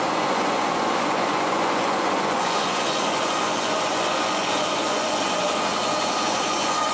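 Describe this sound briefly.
00 Frick circular sawmill running: its power unit and the big spinning saw blade give a steady mechanical din.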